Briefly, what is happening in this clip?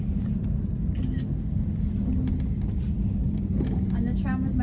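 Jasper SkyTram aerial tramway cabin climbing on its cables, heard from inside: a steady low rumble with a constant hum.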